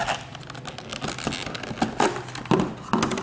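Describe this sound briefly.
A clear plastic blister pack being pried open and handled.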